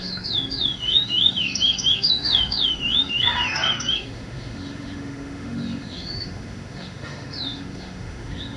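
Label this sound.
songbird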